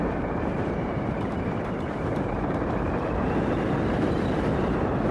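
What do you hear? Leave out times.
E-Mobo DuoTork electric kick scooter riding along paving on one of its two motors: a steady rush of wind and road noise.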